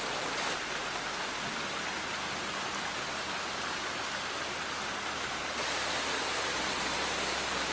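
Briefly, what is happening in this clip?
Rushing mountain stream and a small waterfall.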